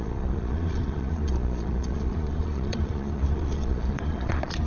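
Handling noise of a rubber stopper being worked onto fountain pump and light cords: a few faint small clicks and rubs over a steady low background rumble.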